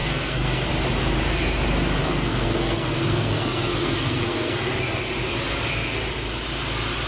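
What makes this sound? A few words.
blower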